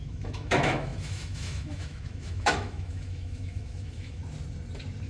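Two short, sharp clatters about two seconds apart over a steady low room hum, from handling food and metal trays.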